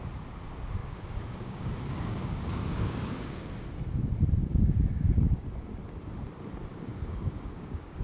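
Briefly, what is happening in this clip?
Sea waves washing.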